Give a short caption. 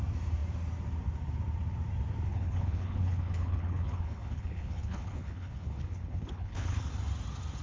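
Tuk-tuk's small engine running with a steady low drone, mixed with surrounding city traffic of motorbikes and cars, heard from inside the passenger cabin.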